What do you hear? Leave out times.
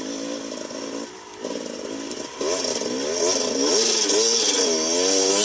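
Beta 300 RR two-stroke enduro bike's single-cylinder engine, the throttle opening and closing as it is ridden over rough trail, so the pitch keeps rising and falling.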